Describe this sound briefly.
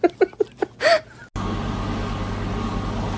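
Short pitched vocal sounds that bend up and down.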